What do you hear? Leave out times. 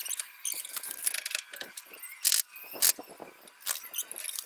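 Fast-forwarded sounds of hand work on a shed roof: a rapid jumble of clicks and knocks mixed with high, squeaky chirps.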